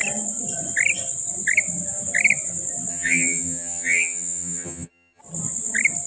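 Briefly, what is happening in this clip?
Female common quail calling.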